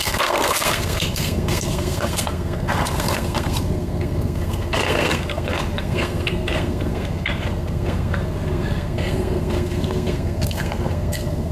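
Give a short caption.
Thin clear plastic tub of wasabi-coated peanuts being handled and opened, its plastic and peeled-back lid film crackling and crinkling in irregular bursts.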